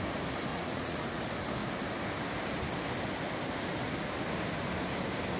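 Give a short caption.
Steady loud rush of a river in flood after typhoon rain, its muddy water pouring down a series of stepped concrete weirs.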